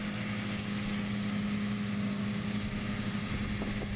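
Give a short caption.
New Holland TM165 tractor running steadily at working revs while pulling a trailed mower-conditioner through standing grass for silage: a constant low engine hum over an even hiss of the cutting and crop.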